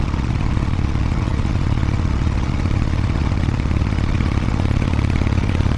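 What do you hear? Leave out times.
Kawasaki MEGURO K3's air-cooled parallel-twin engine running at steady, unchanging revs.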